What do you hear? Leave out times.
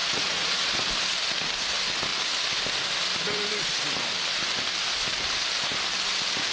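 Fireworks on a festival cart going off.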